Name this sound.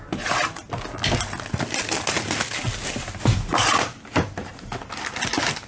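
card pack wrapper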